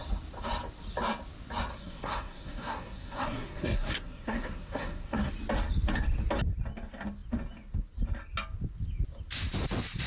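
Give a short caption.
A hand tap cutting M7 threads into the steel oil-pan flange holes: irregular metal scraping and clicking as the tap is turned back and forth.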